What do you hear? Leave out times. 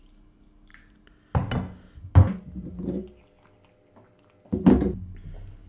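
Tableware set down on a table.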